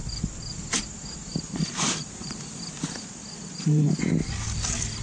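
Crickets chirping in a steady, high, evenly pulsed rhythm of about two chirps a second. A spade scrapes and knocks in the soil a few times, and a short grunt-like voice sound comes about four seconds in.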